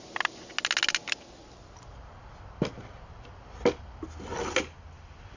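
Wooden boards of a small box being handled and set down on a plywood workbench: a few separate knocks and a brief scrape, with a fast run of about eight clicks about a second in.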